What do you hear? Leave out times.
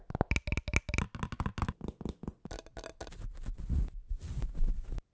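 Close-microphone ASMR trigger sounds.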